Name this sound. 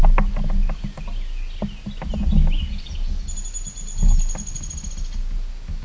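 kayak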